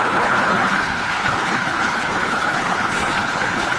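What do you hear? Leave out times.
Model trains running on a layout: a steady whir of small electric motors and wheels rolling on the rails.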